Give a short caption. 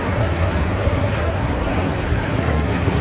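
Loaded double-stack intermodal well cars rolling past, a steady rumble of steel wheels on rail.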